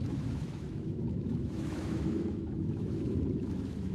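Steady low engine rumble from a distance, mixed with wind noise, with a hiss that swells and fades about two seconds in.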